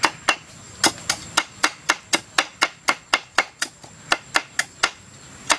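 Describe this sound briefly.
Large knife slicing galangal root on a thick wooden chopping block.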